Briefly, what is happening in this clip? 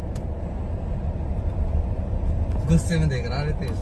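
Car rolling slowly, heard from inside the cabin: a steady low rumble of engine and tyres.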